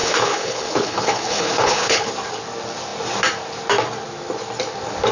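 Onion-tomato masala with ground spices sizzling in oil in a stainless steel kadai while a metal spatula stirs it, scraping and knocking against the pan several times.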